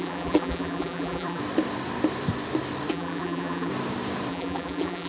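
Marker writing on a whiteboard: faint, short, high scratchy strokes with light taps as the letters are formed, dying away near the end.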